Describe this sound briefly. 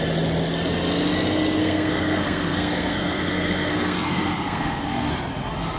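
Cat 980C wheel loader's diesel engine running hard as the loader maneuvers.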